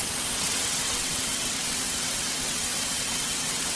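Steady rushing cabin noise of a single-engine Cessna in flight, engine and airflow at reduced approach power of about 1400 RPM, with a faint steady hum underneath.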